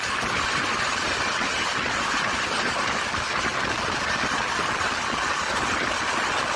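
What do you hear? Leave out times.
Steady rush of wind and wheel-on-rail noise at the open door of a Rajdhani Express passenger coach running at speed.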